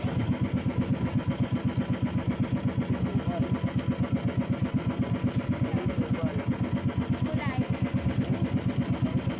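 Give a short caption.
Small outrigger fishing boat's engine running steadily under way, a loud, rapid, even pulse with no change in speed. A woman's voice talks over it at times.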